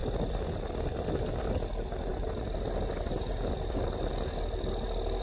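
Fishing boat's inboard diesel engine running steadily under way, heard on board, with a thin steady high whine over it. It is running smoothly with a quiet gearbox on trial after the propeller shaft repair.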